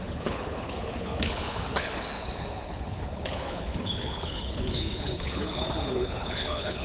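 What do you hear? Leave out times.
Badminton rally.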